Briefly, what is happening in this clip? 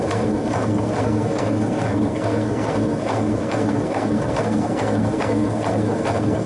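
Electric sewing machine stitching slowly through several thick layers of cotton and terry towel.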